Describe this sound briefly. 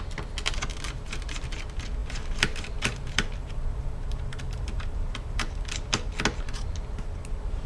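Small, irregular clicks and ticks of a screwdriver working small screws out of a laptop's palm rest, the metal tip clicking on the screw heads and the case.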